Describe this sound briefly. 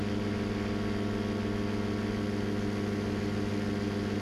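Paramotor engine and propeller running at a steady throttle in flight: a constant drone whose pitch does not change.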